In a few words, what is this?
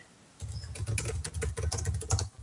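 keyboard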